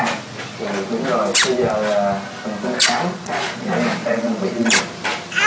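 Babies babbling and making small cooing vocal sounds, with three short, sharp squeaks about two and three seconds apart.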